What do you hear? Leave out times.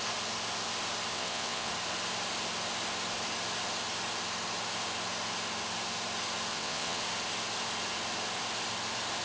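Compressed-air paint spray guns hissing loudly and steadily while spraying, over a steady low hum.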